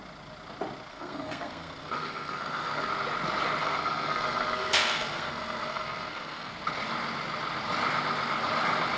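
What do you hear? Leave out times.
Truck engine running steadily.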